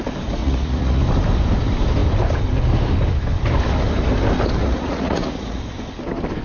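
Wind buffeting an action camera's microphone on a fast mountain-bike descent, with the tyres rumbling over a dirt trail, growing louder about half a second in as speed picks up. A few sharp knocks and rattles from bumps in the trail break through.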